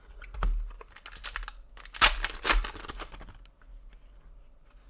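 Rugby league trading cards and their packaging being handled: a run of rustling and scraping with small clicks, loudest about two seconds in, then fading off.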